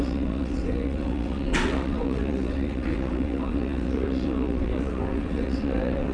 neoscenes: Big O Tire waiting room